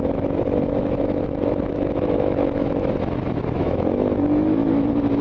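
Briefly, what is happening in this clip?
Enduro dirt bike engine heard close up, revving up and dropping back again and again as the rider works the throttle and shifts gears along a rough trail.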